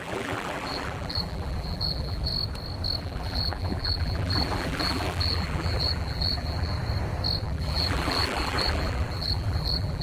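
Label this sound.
cricket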